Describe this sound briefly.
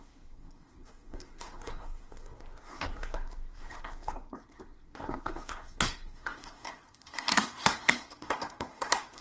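A sealed box of trading cards being torn open by hand.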